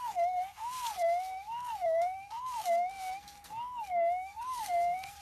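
Minelab GPX 6000 metal detector's steady threshold tone warbling, rising and then dipping in pitch about every three-quarters of a second as the coil is swept back and forth. This is the detector's target signal over a small buried target.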